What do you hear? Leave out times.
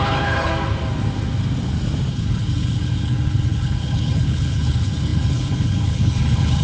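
Approaching CSX freight train's diesel locomotive horn sounding the grade-crossing signal: two long blasts, a short one and a final long one, each a chord of several steady tones. Under the horn.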